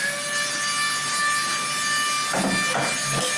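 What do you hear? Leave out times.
Wall-climbing toy car's suction fan motor whirring steadily with a high hum and hiss as the car drives across the wall.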